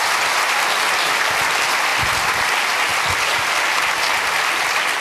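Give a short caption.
Audience applauding.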